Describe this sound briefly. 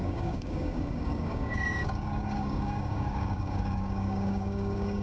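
Porsche 911 Turbo's turbocharged flat-six through a Supersprint sport exhaust under track driving, with wind and tyre noise. The engine note holds low through a slow corner.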